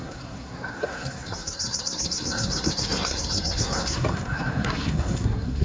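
A small songbird's rapid, dry trill of about ten notes a second, lasting close to three seconds, with a few short calls from other birds. Underneath is a low rush of water and paddling that grows louder.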